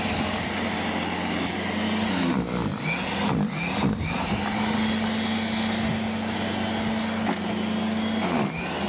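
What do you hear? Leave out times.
Ryobi electric snow shovel running, its motor and rubber paddle rotor whirring steadily as it throws snow.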